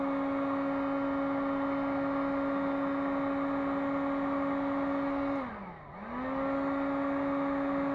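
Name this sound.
heat gun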